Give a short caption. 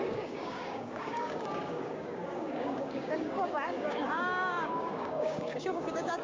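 Many people talking at once: indistinct overlapping chatter with no single clear speaker.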